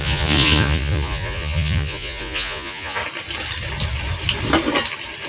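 Batter-dipped potato slices deep-frying in a kadhai of hot oil: a faint, steady sizzle with a few small crackles.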